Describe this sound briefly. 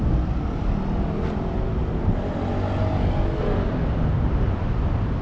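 City street ambience with road traffic running steadily past.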